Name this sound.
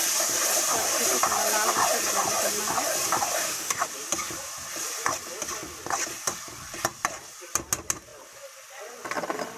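frying food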